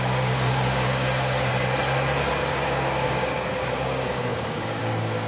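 Car engine idling with a steady low hum, settling to a slightly lower pitch about four and a half seconds in.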